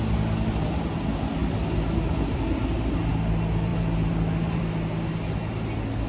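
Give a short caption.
Street traffic noise with a vehicle engine running at a steady idle close by.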